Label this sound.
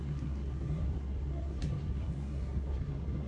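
rumble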